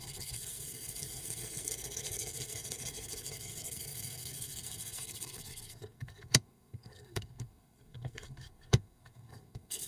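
Steady hiss of a sharpening stone on a guided rod being stroked along a steel kitchen knife's edge. It breaks off for a few seconds of sharp metallic clicks as the knife is turned over in the sharpener's clamps, then the hiss resumes.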